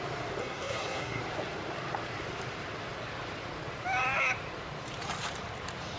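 A baby long-tailed macaque crying in distress: one loud, wavering squeal of about half a second a little past three and a half seconds in, with fainter calls before and after.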